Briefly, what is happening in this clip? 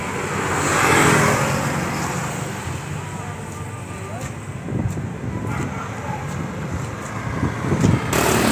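Street traffic: motorcycles and other small vehicles passing one after another, each swelling and fading, over a steady low engine hum.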